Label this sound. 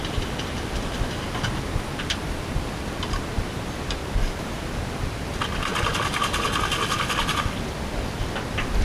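animal call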